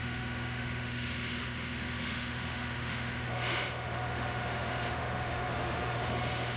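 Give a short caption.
An engine running steadily under the hiss of a fire hose spraying water onto a burning car.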